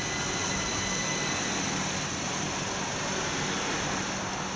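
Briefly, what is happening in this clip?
Electrostar electric multiple unit running alongside the platform.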